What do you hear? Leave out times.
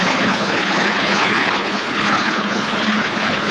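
A pack of street stock cars racing on a dirt oval, their engines running together at racing speed in a steady, continuous din.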